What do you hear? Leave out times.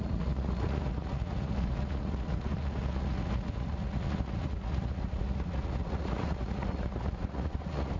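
DJI Phantom quadcopter's electric motors and propellers humming steadily, heard from a GoPro mounted on the drone, with wind buffeting the microphone.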